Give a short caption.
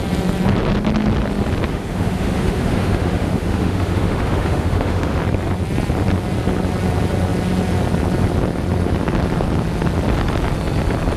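Quadcopter drone's electric motors and propellers humming steadily, heard from the camera mounted on the drone.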